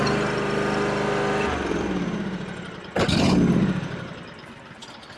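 Mower engine running steadily, then shut off and winding down with falling pitch. Just after it dies there is a single loud bang, then quiet.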